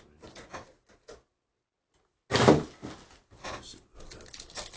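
Handling noise from a trading-card box and its packs: light clicks and rustles, then a sudden thump about two and a half seconds in, followed by soft crinkling of card packaging.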